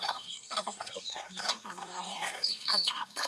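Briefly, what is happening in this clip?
Native chickens clucking and calling as they peck at feed, with many short ticks from the pecking.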